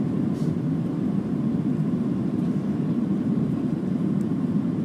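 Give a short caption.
Steady low roar of a jet airliner's cabin on its descent to land: engines and airflow heard from a window seat over the wing.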